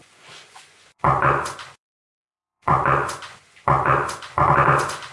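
Knocking on a door: five bouts of sharp knocks, mostly two or three quick raps each, starting about half a second in and each ringing out briefly.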